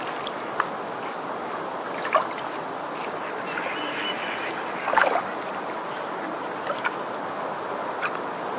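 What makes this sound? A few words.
room noise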